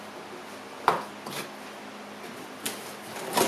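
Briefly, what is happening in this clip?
A cardboard shipping box being handled and unpacked.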